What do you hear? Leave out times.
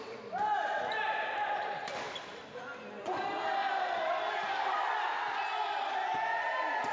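Badminton rally: sharp racket hits on a shuttlecock, heard through the echo of a large hall.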